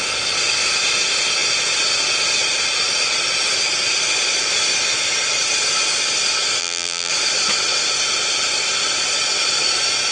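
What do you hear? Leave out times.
Steady hiss of a pressure lantern burning beside the fishing hole, constant throughout.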